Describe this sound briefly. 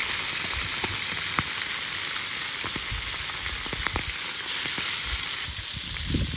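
Squid rings frying in sunflower oil in a pan.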